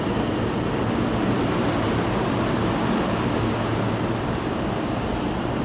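New York City subway E train pulling out of the station, its cars running past the platform with loud, steady wheel-on-rail noise that eases slightly near the end as the last car goes by.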